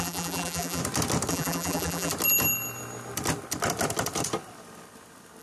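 Royal Apollo 10 electric typewriter typing rapidly, its typebars striking about eight to ten times a second, until the margin bell rings once about two and a half seconds in, the signal that the end of the line is near. A few more clacks follow.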